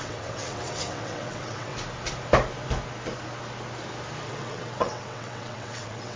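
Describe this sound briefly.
Heavy Chinese cleaver chopping through crispy-skinned roast pork belly and knocking on a thick wooden chopping block.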